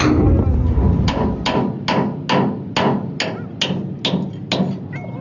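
Hammer striking repeatedly: about a dozen sharp blows, first spaced out, then settling into a steady run of two to three a second. A low rumble fades out under the first blows.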